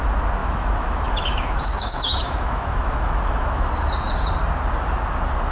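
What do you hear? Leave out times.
Robin calling.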